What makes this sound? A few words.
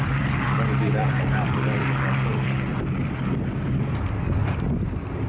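aircraft engine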